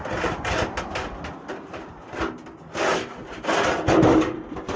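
Rough scraping and rubbing on a shingled roof, in about six uneven strokes.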